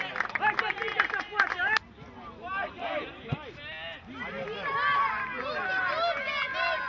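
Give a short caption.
Several voices shouting and calling out across an outdoor football pitch, many of them overlapping.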